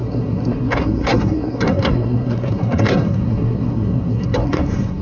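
Scattered sharp clicks and light metallic taps from handling CHANNELLOCK 968 long-nose wire strippers, the loudest about three seconds in, over a steady low hum.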